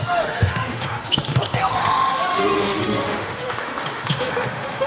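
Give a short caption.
Live game sound of basketball in a gym: the ball bouncing on the hardwood court in repeated sharp knocks, with players' and spectators' voices calling out and echoing in the hall.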